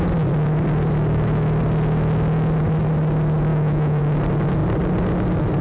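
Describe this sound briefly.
Motorcycle engine running at cruising speed.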